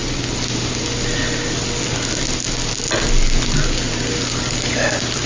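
Food sizzling steadily on an electric grill-and-hot-pot combo, with two sharp clicks about three seconds apart.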